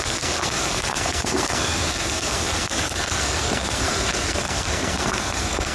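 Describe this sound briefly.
Heavy rain falling on a lake surface, a steady hiss with scattered sharp drips close by.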